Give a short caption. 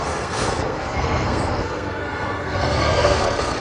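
A tiger growling and roaring in several swells.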